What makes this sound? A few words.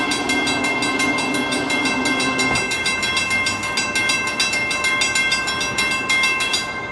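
crossing bell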